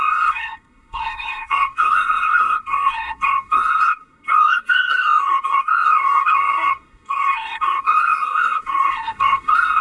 Fisherman Colony, Mahabalipuram, Tamil Nadu, Inde - Mamallapuram - Le vendeur de flûtes
Mamallapuram - Le vendeur de flûtes